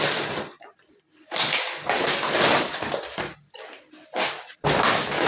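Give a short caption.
Plastic grocery packaging rustling and being handled in several bursts with short pauses between them.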